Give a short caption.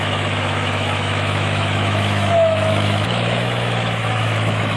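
Tractor engine running steadily with a low, even hum.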